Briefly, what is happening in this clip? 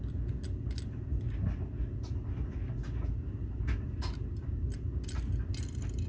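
Light, irregular clicks and ticks from a small diecast model truck being turned over and handled in the fingers, over a steady low rumble.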